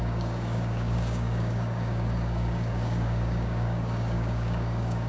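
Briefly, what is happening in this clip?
Window air conditioner running with a steady low hum, with a few faint clicks over it.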